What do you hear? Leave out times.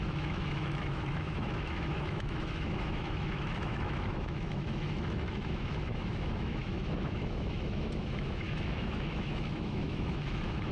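Wind rushing over the microphone during a fast downhill on a gravel bike, with the tyres rumbling over gravel; a steady, unbroken noise.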